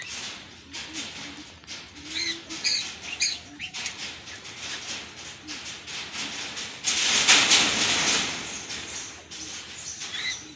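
A pheasant flapping its wings in a burst of about a second and a half, a little over six and a half seconds in. Short high bird chirps come a few times before and after it.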